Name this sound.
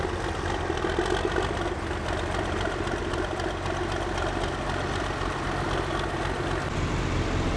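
tractor engine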